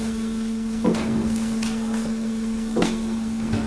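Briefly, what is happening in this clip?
Hydraulic garbage press running.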